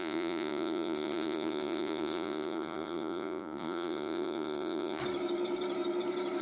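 Heng Long 1/16 RC tank crawling over a box: a steady whine of its small electric drive motors and gearboxes, easing off briefly about two and a half seconds in. Two short clicks come near the middle and towards the end.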